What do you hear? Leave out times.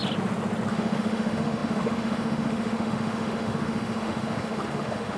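Steady rush of a mountain stream with rain falling on its pool.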